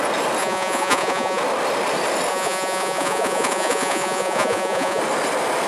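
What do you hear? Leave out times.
CTA 'L' 3200-series rapid-transit cars rolling past an elevated station platform: a loud, steady running noise of steel wheels on the rails, with a faint high wheel squeal over it.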